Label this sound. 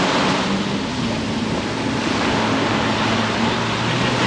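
waves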